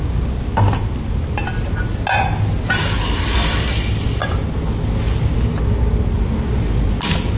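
Homemade spot welder built from a microwave-oven transformer, its electrode tips pressed onto nickel strip on a tin can: a handful of short sharp snaps, the loudest about two seconds in and near the end, over a faint low hum.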